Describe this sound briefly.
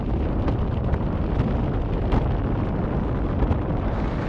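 Wind rushing over the camera's microphone during a tandem parachute descent under an open canopy: a loud, steady rush with a few sharp gusts.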